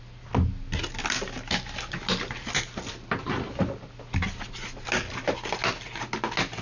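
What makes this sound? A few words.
shrink wrap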